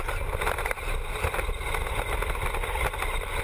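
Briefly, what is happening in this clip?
Traxxas Bandit RC buggy with a brushless motor driving over dirt, heard from a camera mounted on the car: steady motor and drivetrain whine mixed with tyre and ground noise.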